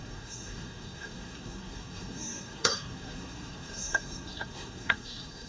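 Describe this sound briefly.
Wooden rolling pin clicking and knocking against a marble rolling board as dough is rolled out.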